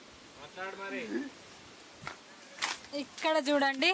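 Short bursts of people talking: a voice about a second in, and a louder, higher-pitched voice near the end. A couple of sharp clicks come between them.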